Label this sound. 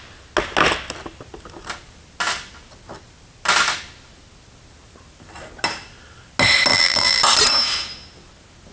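impact wrench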